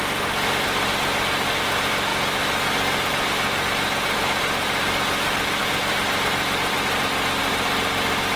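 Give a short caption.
2010 Toyota Camry's 3.5-litre V6 engine idling steadily, heard from the open engine bay. It is a sound the owner takes as normal for an engine with close to 90,000 miles.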